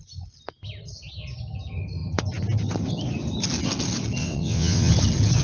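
Small birds chirping in short calls during the first half, with a couple of sharp clicks. From a little past halfway a rustling, scraping noise builds and becomes the loudest sound.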